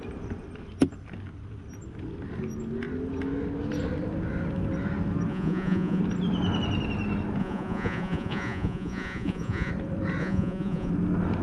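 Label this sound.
vehicle engine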